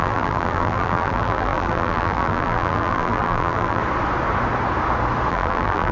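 Steady ambience of a car driving through a thunderstorm: an even hiss of rain and road noise over a low, constant rumble. The level stays flat with no sharp clap.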